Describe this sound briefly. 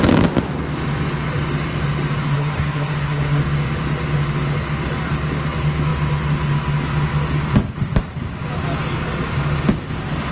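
Aerial fireworks shells going off overhead.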